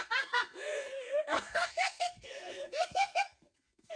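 A woman laughing hard in a quick string of high-pitched ha-ha's, breaking off abruptly near the end.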